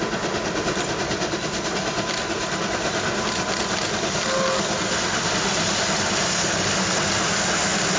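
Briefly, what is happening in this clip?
Two SBB C 5/6 'Elefant' four-cylinder compound 2-10-0 steam locomotives double-heading a train uphill, their exhaust and rolling noise a dense, steady rumble that grows louder as they come closer.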